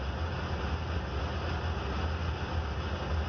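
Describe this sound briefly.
Triumph Bonneville T100's air-cooled parallel-twin engine idling steadily after an emergency start on a weak battery, a low, even rumble with no revving.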